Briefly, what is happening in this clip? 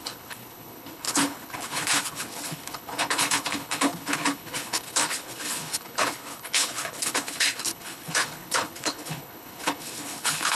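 Quick, irregular clicks and taps of an HP 15 laptop's plastic chassis and internal parts being handled and fitted together by hand, played back fast.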